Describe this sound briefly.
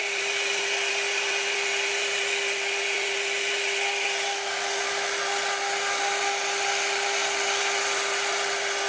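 CNC router spindle running at a steady whine while its bit carves into a wooden door panel, with the hiss of the cut running under it.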